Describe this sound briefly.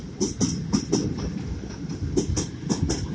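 Empty timber wagons of a freight train rolling past with a steady low rumble.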